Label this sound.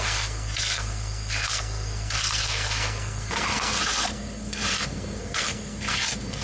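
scraping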